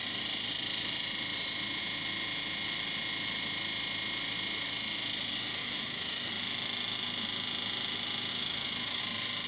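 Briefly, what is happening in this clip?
Miele WMV960 front-loading washing machine running with a loud, steady noise: a high-pitched hiss over a low hum. The owner takes the noise for a fault, tagging it as bad spin and vibration.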